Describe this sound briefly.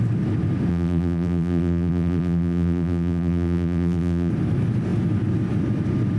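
Steady cabin noise of a Boeing 787-8 airliner in flight: a deep, even rush of airflow and engines.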